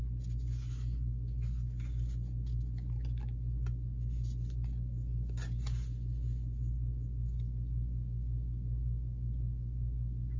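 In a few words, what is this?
paper wrapping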